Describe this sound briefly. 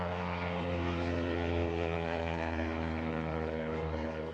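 Wag-Aero Wagabond light plane's propeller engine at full power on its takeoff run and climb-out, growing steadily louder as it lifts off and approaches.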